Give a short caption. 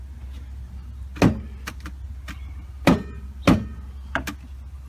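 Rubber mallet knocking on the back cap of a 1996 GMC Suburban's windshield wiper motor to shake the stuck cap loose.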